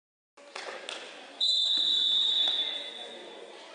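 A referee's whistle blown in one long, loud, steady blast about one and a half seconds in, fading away over the next two seconds, over the voices and echo of a gym. A single sharp knock, like a bouncing basketball, comes about a second in.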